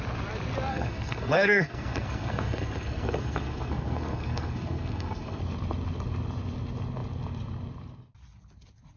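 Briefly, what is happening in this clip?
A vehicle engine running steadily.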